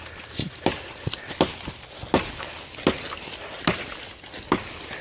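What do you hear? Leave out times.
TOPS American Trail Maker, a large fixed-blade chopping knife, chopping into a dead branch.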